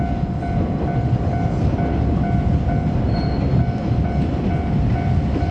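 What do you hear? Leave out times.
JR Kyushu 817 series electric train running past close by, its wheels clattering over the rail joints.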